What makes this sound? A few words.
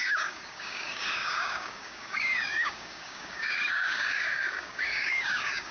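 white stork chicks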